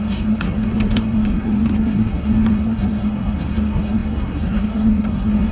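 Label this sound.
wire connectors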